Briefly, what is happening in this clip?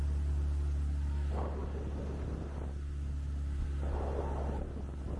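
A vehicle engine running steadily with a low rumble, its pitch shifting slightly a couple of times, with a few short louder sounds over it.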